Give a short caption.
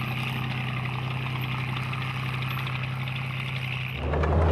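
Kharkiv V-2 38.8-litre V12 tank diesel in a T-34 running with a steady low note.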